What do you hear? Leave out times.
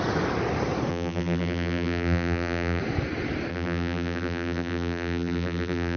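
Rushing water of a fast mountain river running over rapids, a steady loud noise.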